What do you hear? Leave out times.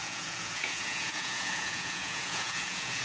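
Masala sizzling and hissing in an aluminium pot as it is stirred.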